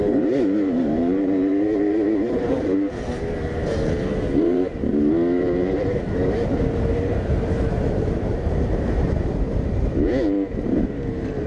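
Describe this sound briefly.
Dirt bike engine running hard, its pitch rising and falling over and over as the rider opens and closes the throttle and shifts, with wind rushing over the helmet camera and a few sharp knocks from the bike over bumps.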